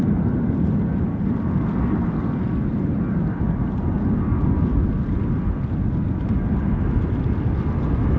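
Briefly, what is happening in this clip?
Twin CFM56 jet engines of a Boeing 737 at takeoff thrust during the takeoff roll.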